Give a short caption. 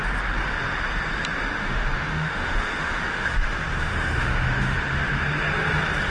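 Steady road-traffic noise from cars passing on a city street.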